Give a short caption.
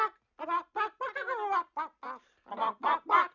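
Rapid chicken-like clucking.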